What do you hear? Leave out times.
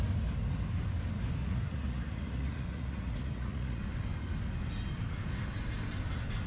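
Double-stack intermodal freight train rolling past: a steady low rumble and rattle of well-car wheels on the rail.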